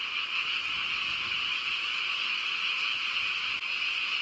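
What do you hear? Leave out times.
Steady chorus of many frogs calling.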